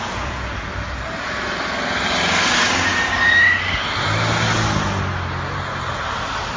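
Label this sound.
car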